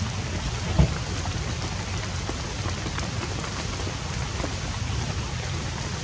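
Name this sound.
rain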